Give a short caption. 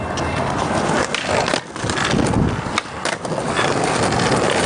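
Skateboard wheels rolling on smooth concrete, with many sharp pops, board clacks and landings of tricks.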